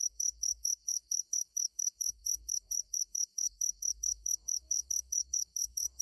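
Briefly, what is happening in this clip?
A cricket calling close by: a loud, fast, even train of high chirps that keeps going.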